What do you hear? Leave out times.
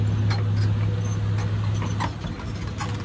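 Caterpillar 345B LME excavator's diesel engine running with a steady low drone while it carries a large stone block in its bucket.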